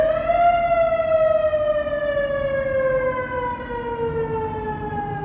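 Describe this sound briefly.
Fire engine siren sounding one long wail.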